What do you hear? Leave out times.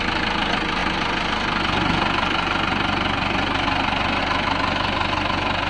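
Mahindra Novo 655 DI 4x4 tractor's diesel engine running as the tractor drives through a flooded, muddy paddy field.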